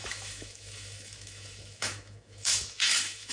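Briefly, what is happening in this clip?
Clear plastic packaging bag crinkled and pulled open by hand.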